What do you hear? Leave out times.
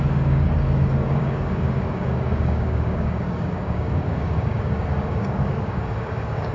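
Car engine idling, heard from inside the cabin as a low, steady hum that slowly fades a little.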